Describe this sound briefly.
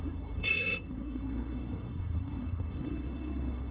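Honda XR125 motorcycle engine running under way, steady with rises and dips in load.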